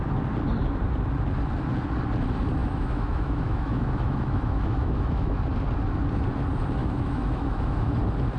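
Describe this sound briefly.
Steady, loud wind noise on a road bike's action-camera microphone at about 35 to 43 km/h, mixed with the rumble of tyres on the road.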